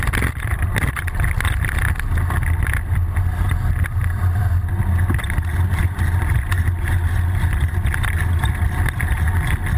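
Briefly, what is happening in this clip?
Steady low rumble of wind buffeting and tyre-on-road noise picked up by a bicycle-mounted GoPro action camera while riding, with frequent small knocks and rattles from the bike over the road surface.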